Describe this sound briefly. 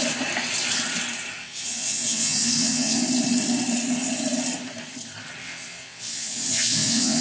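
Bathroom tap running into a sink while water is scooped and splashed onto the face to rinse off soap. The running tap gives a steady hum under the water noise, which swells and drops in repeated rounds with short lulls between.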